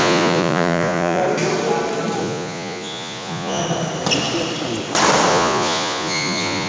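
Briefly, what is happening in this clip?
Doubles badminton play in a large indoor hall: rackets striking the shuttlecock and shoes on the court floor, under spectators' voices.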